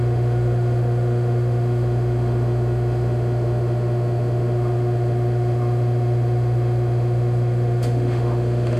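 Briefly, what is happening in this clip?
Steady electrical hum inside a standing electric railcar: a low drone with several fixed higher tones from the car's onboard electrical equipment.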